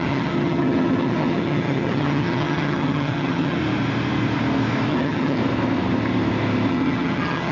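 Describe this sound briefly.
A manual Dodge Challenger Hellcat's supercharged 6.2-litre V8, heard from inside the cabin, pulling hard in a highway roll race from about 45 mph.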